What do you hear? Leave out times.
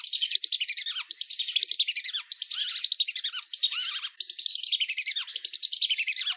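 Lesser whistling ducks (belibis) calling.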